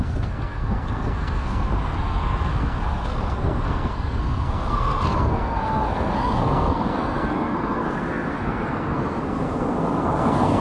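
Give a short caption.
An emergency-vehicle siren wailing.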